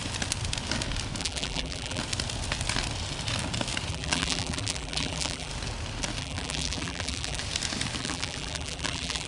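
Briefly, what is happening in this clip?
Steak sizzling on a charcoal grill's grate over hot coals: a steady crackling hiss with frequent sharp pops and spits of fat.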